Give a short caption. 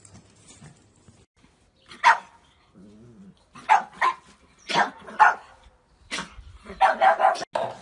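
A pug barking in play at another dog.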